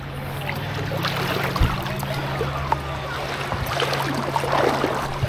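Double-bladed paddle strokes splashing in shallow lake water from an inflatable paddleboard, with water lapping against the board. A single thump comes about two seconds in, and a low steady hum runs underneath.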